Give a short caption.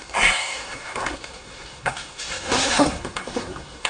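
Workshop handling sounds: several separate knocks and clunks with rustling, as a plastic tub holding a removed transmission oil pump is carried off and set down among tools and papers on a workbench.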